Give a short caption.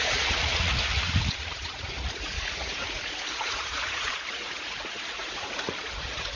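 Water rushing and splashing over and down the sloped face of a small concrete dam, with uneven gusts of wind rumbling on the microphone.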